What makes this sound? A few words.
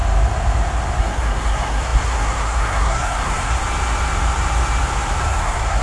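drone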